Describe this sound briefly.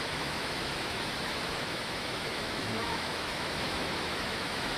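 Steady rain heard from inside a warehouse.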